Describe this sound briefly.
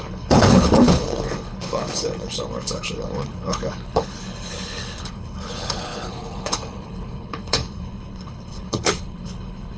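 A cardboard card box and hard plastic card holders being handled on a table.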